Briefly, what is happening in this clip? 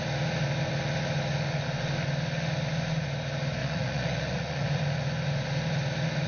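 Cessna 182's piston engine and propeller running steadily in flight, heard from inside the cockpit as an even drone.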